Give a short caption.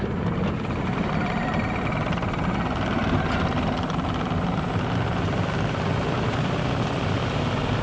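2017 New Holland C238 compact track loader's diesel engine running steadily while the machine drives about on its rubber tracks.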